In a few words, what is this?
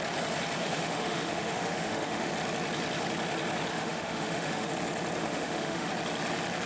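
aircraft engine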